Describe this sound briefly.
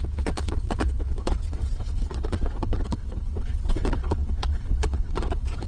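Plastic dashboard trim being pried loose by hand and with a plastic pry tool: scattered clicks, snaps and knocks as clips let go and parts are handled.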